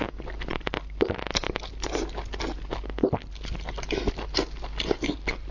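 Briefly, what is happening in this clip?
Close-up mouth sounds of a person biting and chewing fatty, rolled sheep intestines: a dense run of irregular wet clicks and smacks.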